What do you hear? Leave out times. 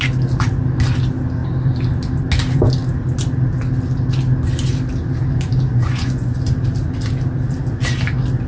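Wet squelching and small clicks of a spoon stirring raw chicken wings through thick, moist curry spice paste in a stone mortar.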